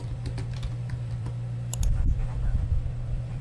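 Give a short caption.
Typing on a compact wireless keyboard with round plastic keycaps: a run of light key clicks over a steady low hum.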